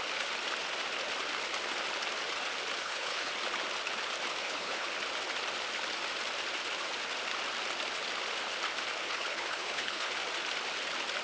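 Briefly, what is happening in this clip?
Small waterfall falling down a bank, a steady, unchanging splash and hiss of running water.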